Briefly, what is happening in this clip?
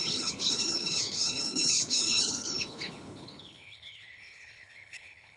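Red-backed shrike fledgling begging.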